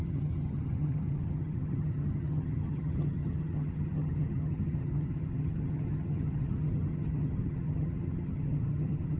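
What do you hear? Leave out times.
Steady low rumble of a Boeing 737-900ER's CFM56 engines and the airflow, heard inside the cabin at a window seat over the wing, on approach with the flaps extended.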